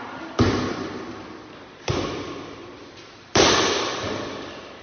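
A light air volleyball being hit by players' hands three times, about a second and a half apart, each hit a sharp smack that echoes in a large hall; the third hit is the loudest.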